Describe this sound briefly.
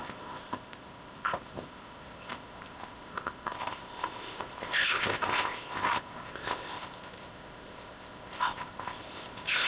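Pages of a hardcover picture book being turned and the book handled.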